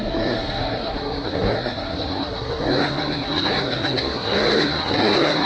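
Small 50 cc two-stroke moped engine (1992 Aprilia Classic 50 Custom) running at low speed, with a few short rising revs in the second half, over voices of people close by. A thin steady high whine sits above it.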